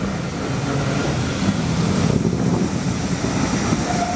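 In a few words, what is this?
train coaches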